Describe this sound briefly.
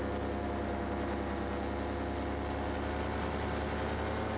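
Paramotor's two-stroke engine and propeller running steadily in flight, loud and close.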